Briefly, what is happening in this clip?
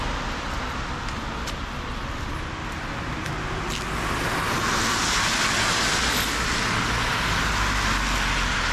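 Road traffic: cars passing on a wet street, their tyre hiss swelling as each goes by, over a steady low rumble.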